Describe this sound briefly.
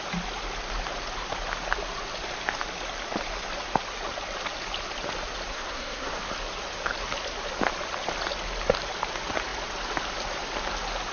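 A small mountain stream running over rocks: a steady rushing with scattered small ticks.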